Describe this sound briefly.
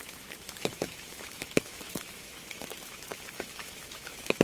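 Steady rainfall hissing, with individual raindrops landing nearby as sharp ticks at irregular intervals.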